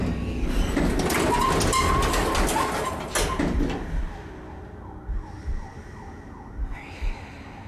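Elevator car running with a loud mechanical rumble and clatter, which fades out about four seconds in. A low hum and a slow double thump repeating about every second and a half remain.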